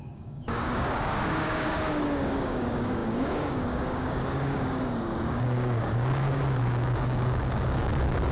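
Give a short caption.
Electric RC biplane's Scorpion brushless motor and 15x8 propeller whining in flight, heard on board the plane with heavy wind rush.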